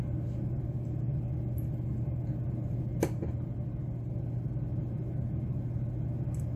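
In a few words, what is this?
tweezers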